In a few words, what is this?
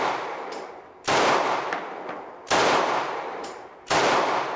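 pistol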